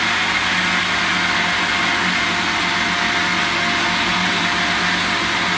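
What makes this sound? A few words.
blender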